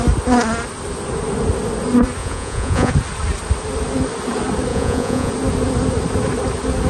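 Honey bees buzzing in a steady hum over an opened hive box, with a sharp crack about two seconds in as a metal hive tool prises the frames apart.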